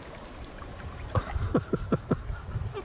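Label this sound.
kayak paddle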